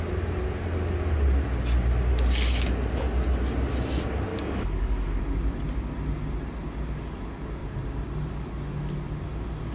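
Steady low rumble of a road vehicle, with two brief hissing swells about two and a half and four seconds in; the sound changes abruptly a little after four and a half seconds in.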